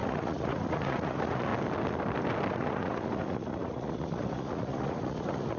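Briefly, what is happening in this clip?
Loud, steady wind noise buffeting the microphone as it moves forward along the road, a dense low rumble that covers everything else.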